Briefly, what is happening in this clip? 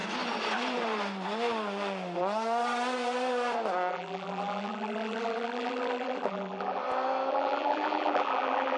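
Rally cars, a Renault Clio among them, driven flat out past the spectators. Each engine revs up hard and drops in pitch at quick gear changes, several times over. There are sharp lifts and blips of the throttle between runs.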